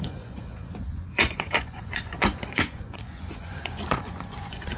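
Plastic DVD case clicking and snapping as it is handled: the disc pressed down on the case's centre hub and the case moved and shut. About eight sharp clicks come at uneven intervals.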